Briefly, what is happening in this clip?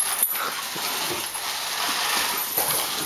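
Golden retriever whining softly a few times over the steady buzz and plastic rattle of a small toy RC car running on a tile floor.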